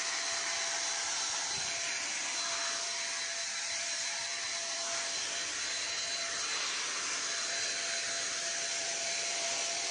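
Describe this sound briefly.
INGCO electric spray gun starts up and runs steadily, a constant whine over a strong hiss of air and spray.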